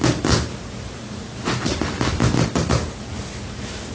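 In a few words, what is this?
clicking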